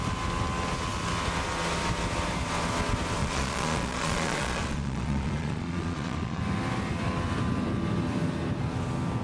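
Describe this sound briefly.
2002 Sea-Doo Islandia deck boat under way at speed: its Mercury 240 hp V6 engine and jet drive running hard, mixed with water rush and wind on the microphone.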